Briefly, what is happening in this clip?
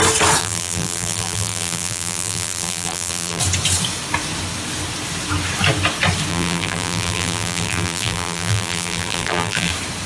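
Kitchen tap running into the sink while dishes are scrubbed and rinsed.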